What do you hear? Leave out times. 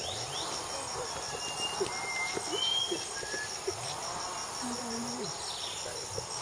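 Tropical rainforest ambience: a steady, evenly pulsing high-pitched insect chorus.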